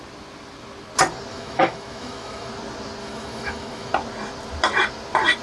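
Kitchenware clinking: two sharp knocks of dishes about a second and one and a half seconds in. Then comes a run of light clicks, about two a second, as a metal spoon scrapes chopped onion off a wooden cutting board into a glass bowl.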